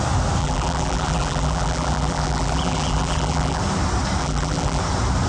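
Steady outdoor background noise, with a few faint short high chirps a little past the middle.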